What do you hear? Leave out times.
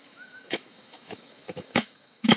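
Steady high drone of forest insects.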